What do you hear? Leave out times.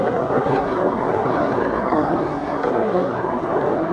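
Wind noise on the microphone of a camera moving along a path: a steady, even rushing.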